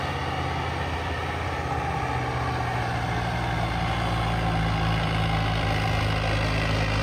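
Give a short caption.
Farmtrac tractor's diesel engine running under load while pulling a tine cultivator through the soil.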